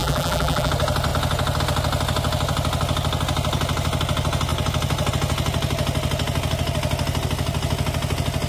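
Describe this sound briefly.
Tractor engine running steadily while plowing, with a rapid, regular knock.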